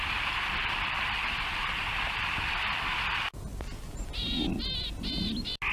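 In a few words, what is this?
animal chorus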